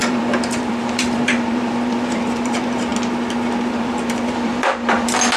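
Small flat prop wrenches and a plastic propeller being handled on a DJI FPV drone's motor, making scattered light clicks and taps as the prop nut is loosened and the propeller is lifted off. A sharper clack comes about four and a half seconds in, followed by a short rattle of clicks. A steady low hum sits underneath.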